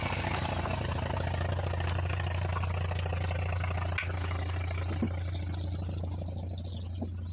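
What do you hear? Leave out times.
An electric hand planer shaving wood, its motor whine wavering as it cuts, over a steady low drone of a small engine.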